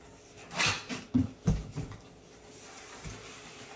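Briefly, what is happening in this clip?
Cardboard and a fabric cover rustling and scraping in bursts, with a few dull thumps, as a heavy boxed subwoofer is lifted out and set down on a wooden table.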